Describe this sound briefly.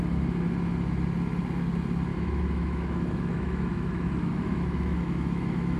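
Skid-steer loader's engine running steadily at an even pitch while the machine carries a log in its grapple and lifts it onto a trailer.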